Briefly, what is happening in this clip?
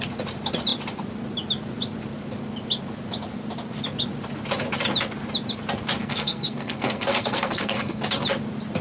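Chicks pecking at crumble in a plastic feeder, giving fast, irregular taps and clicks.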